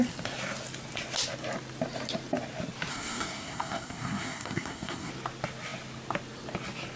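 Light clicks, taps and scrapes of plastic kitchenware as a thick custard is poured from a plastic bowl into a plastic tub and a spatula scrapes the bowl out, with one sharper knock about a second in.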